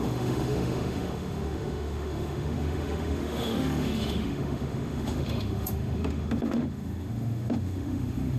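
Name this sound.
vehicle engine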